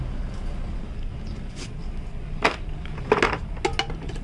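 A few light clinks and knocks of metal parts being handled, clustered about two and a half seconds in, over a steady low rumble.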